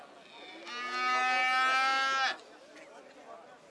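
A calf bawling once: a single loud call of about a second and a half, held on one pitch and dropping away at the end.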